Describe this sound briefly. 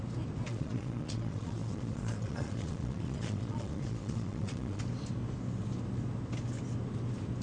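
Inside a Shinkansen bullet train carriage as it pulls out along the platform.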